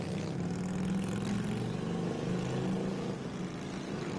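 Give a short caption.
Several motorcycles idling together, cruisers and a big scooter, with a steady low engine note.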